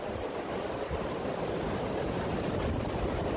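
Sea waves washing over shoreline rocks in a steady rush, with wind buffeting the microphone.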